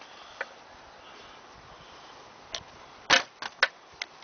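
A faint steady hiss broken by several short sharp clicks and knocks, most of them in the second half, the loudest about three and a half seconds in.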